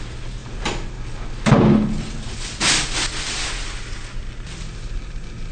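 A wooden bedroom door is shut with a single sharp thud about one and a half seconds in, the loudest sound here. A rustle of clothing follows for a second or so as a garment is pulled off.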